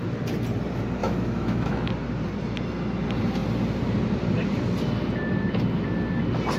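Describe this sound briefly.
MBTA Green Line light-rail car heard from inside.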